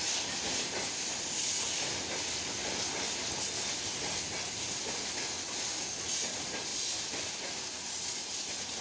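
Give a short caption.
Open-top freight wagons of a long freight train rolling past on the rails with a steady rumble of wheels.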